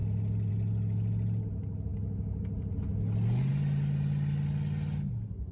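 Chevrolet small-block 350 V8 in a Blazer, heard from inside the cab while driving. It hums steadily, then about midway it is given throttle: the pitch climbs and holds for nearly two seconds with a louder rush, then eases off. It runs way cleaner now that the leaking rear intake gasket that caused the misfire has been resealed.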